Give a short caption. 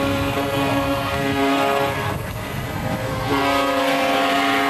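Ships' horns sounding in long, overlapping blasts at several different pitches over a steady low rumble, as salutes for a warship leaving port.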